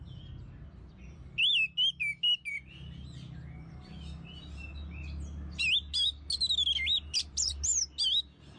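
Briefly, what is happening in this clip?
Orange-headed thrush singing.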